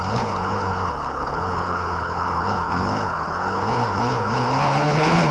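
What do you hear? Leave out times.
Small off-road vehicle's engine revving up and down continually as it rides a rough dirt track, with frequent knocks and rattles from the bumps.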